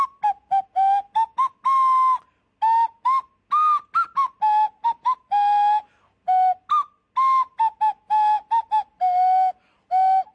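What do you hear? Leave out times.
Plastic nose flute (a Humanatone), blown through the nose while the open mouth shapes the pitch. It plays a whistling tune of mostly short, detached notes with a few longer held ones, the pitch stepping up and down.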